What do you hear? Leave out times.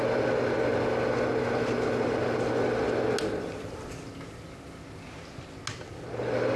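Fan-type white noise sound machine running: a steady rush of air over a low motor hum.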